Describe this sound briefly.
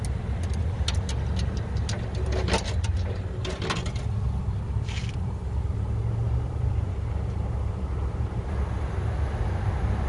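Payphone keypad buttons being pressed one after another.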